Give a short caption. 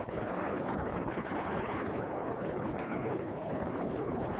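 Wind buffeting a helmet-camera microphone on a mountain bike descending a dirt trail, with scattered knocks and rattles from the bike over rough ground.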